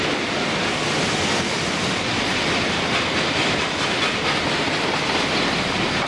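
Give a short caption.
A train running past at close range: a loud, steady rumble of wheels on the rails and running gear.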